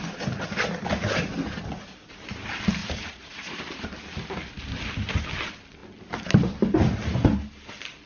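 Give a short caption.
Handling noise of trainers, a cardboard shoebox and packing paper being moved about.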